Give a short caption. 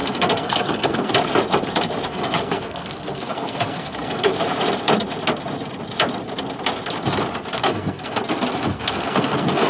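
Heavy rain hitting a storm-chasing vehicle: a steady, dense clatter of individual drop hits on the body and glass.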